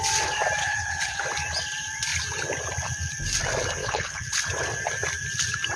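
Footsteps squelching and splashing through waterlogged grass and shallow puddles, irregular wet steps. A thin steady high tone carries on beneath them.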